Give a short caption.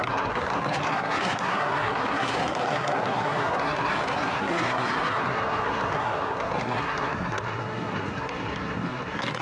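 Wind rushing and buffeting over the microphone of a motorcycle ridden fast, with the bike's running noise buried underneath.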